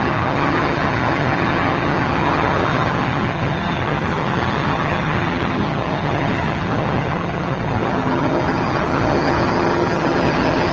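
Airbus Beluga's twin General Electric CF6-80C2 turbofans running steadily at low taxi power, an even rushing jet noise over a low hum.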